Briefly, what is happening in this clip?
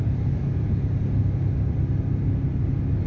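Steady road noise and engine rumble inside a moving car's cabin.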